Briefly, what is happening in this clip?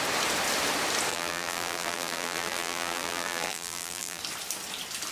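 Rain falling on garden foliage.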